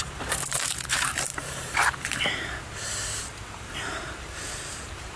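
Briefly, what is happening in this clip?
Crisp roasted pig skin and meat crunching and crackling.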